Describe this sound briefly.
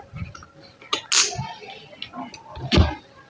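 Light clicks and taps from a watercolour paintbrush being worked and handled on the paper and painting surface.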